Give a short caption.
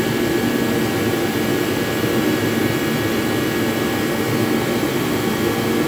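A steady, loud mechanical rushing drone with a few faint steady hums in it. It holds level throughout with no distinct events.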